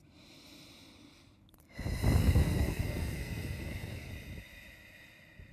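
A woman breathing during a seated forward-fold stretch: a quiet breath in, then about two seconds in a long, loud breath out that slowly fades away.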